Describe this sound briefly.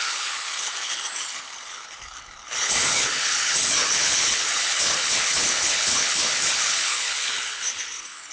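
Handheld angle grinder grinding weld burrs off a welded steel hinge bracket: a loud, steady grinding that dips briefly under load.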